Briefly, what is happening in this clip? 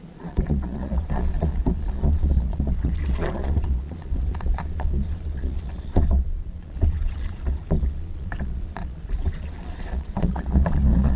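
Wind buffeting the microphone of a camera mounted on a sit-on-top kayak at sea.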